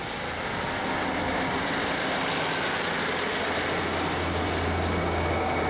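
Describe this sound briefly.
Class 150 Sprinter diesel multiple unit pulling away past the platform: its underfloor Cummins diesel engines drone under power over the rumble of wheels on rail.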